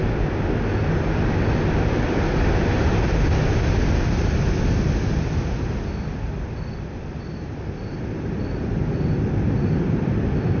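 Ambient sound-design drone: a rumbling, airy noise texture that swells up, eases back past the middle, then rises again, with a faint high beep repeating a little under twice a second.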